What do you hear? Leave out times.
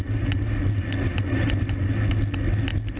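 Wind rushing over the microphone of a camera riding on a racing bicycle at speed.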